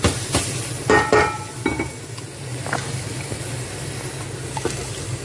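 Metal cookware being handled: a couple of light knocks, then two sharp ringing clanks about half a second in, over a steady low hum, with only faint clicks after.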